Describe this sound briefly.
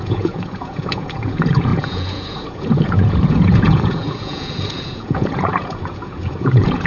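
Scuba regulator breathing heard underwater.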